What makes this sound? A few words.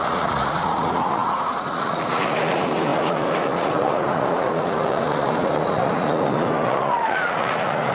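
skateboard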